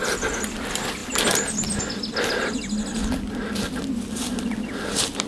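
Rustling and crackling of dense dry scrub and bracken being pushed through on foot, with irregular snaps and clicks of twigs and handling noise from the moving camera.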